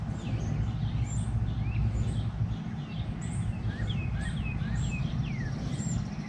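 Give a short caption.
Songbirds chirping and calling over and over, short quick notes and downward-sweeping calls, over a faint steady low rumble of outdoor background noise.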